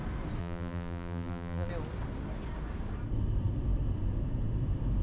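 Steady city street traffic noise with a heavy low rumble beside a van, growing louder over the last two seconds and cutting off abruptly at the end.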